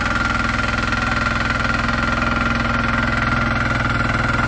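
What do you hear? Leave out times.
Small farm tractor engine running steadily under work, as when harrowing a field.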